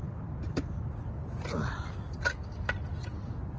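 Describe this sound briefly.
A few light knocks and clicks as a hooked log-rolling tool is handled against a large log, over a low steady rumble.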